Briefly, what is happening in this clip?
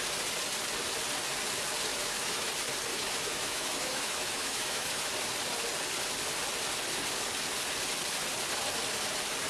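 Water from a small artificial waterfall falling in a narrow column and splashing into its pool, a steady, even rush.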